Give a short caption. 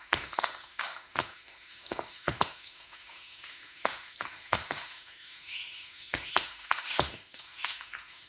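Rain falling on forest leaves: many sharp, close drops pattering over a steady hiss.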